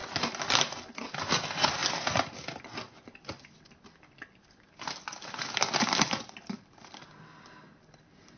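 Metallised foil crisp bag crinkling as a hand rummages in it and handles it, in two bouts of rustling: one at the start, the other about four and a half seconds in.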